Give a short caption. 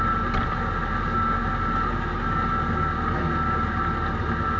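2009 Kawasaki ZX-6R's 600 cc inline-four idling steadily, picked up by a camera mounted on the bike.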